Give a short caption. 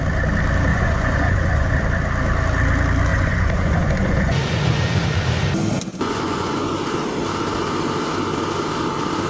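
Engines of heavy military trucks running as they drive, a deep steady rumble that changes abruptly at cuts between clips.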